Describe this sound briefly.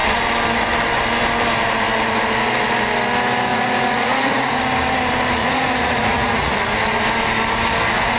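DJI Phantom 2 quadcopter's electric motors and 9-inch carbon-fibre propellers whining steadily in flight, heard from on board the drone.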